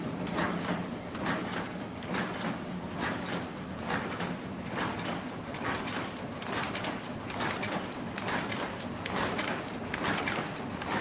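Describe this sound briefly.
Paper cup making machine running, its forming turret and feed mechanism clacking in a steady, even rhythm.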